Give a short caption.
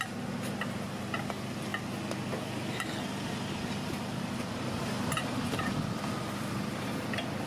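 Hotteok frying in oil on a flat griddle, sizzling steadily.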